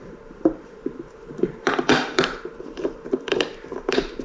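Irregular sharp clicks and taps as a brass finial knob is worked against the glass shade and the threaded centre rod of a ceiling light, the thread not catching because the shade is held off level.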